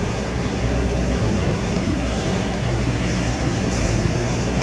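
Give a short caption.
Train at a station platform giving off a steady low hum.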